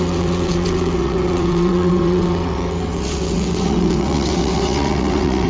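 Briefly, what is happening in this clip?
SANY long-reach excavator's diesel engine running steadily under hydraulic load as the boom lifts a bucket of earth out of the well pit and swings it to the spoil heap.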